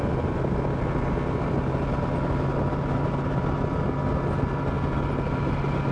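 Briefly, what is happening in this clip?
Two-stroke outboard motor of a bass boat running steadily at speed: a constant drone with the rush of wind and water.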